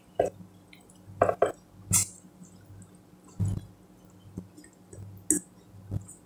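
Eating sounds: chewing with scattered short, wet clicks and smacks as rice and vegetables are eaten by hand, over a faint low steady hum.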